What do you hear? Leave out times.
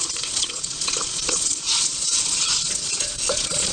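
Chopped red onions sizzling in hot oil and fried garlic in a glass pot, stirred with a spoon that scrapes and now and then clinks against the glass. The steady sizzle is dotted with small crackles.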